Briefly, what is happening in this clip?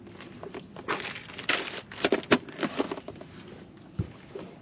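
Small hard items clattering and knocking in a plastic storage box as someone rummages through it: a run of irregular clicks and rattles.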